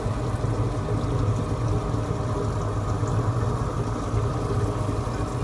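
Steady hum of reef aquarium equipment, with water running through the tank's plumbing.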